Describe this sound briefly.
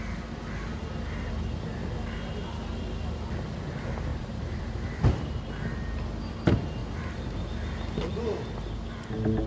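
Street ambience.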